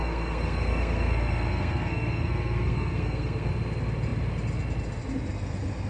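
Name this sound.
diesel locomotive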